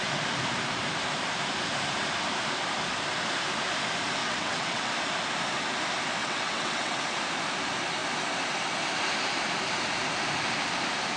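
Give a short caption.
Swollen mountain stream in flood, its churning white water rushing over rocks in a steady, unbroken rush.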